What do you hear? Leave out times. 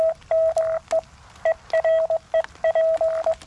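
Morse code (CW) received on a (tr)uSDX QRP transceiver.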